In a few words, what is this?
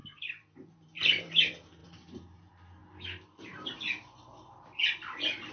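budgerigar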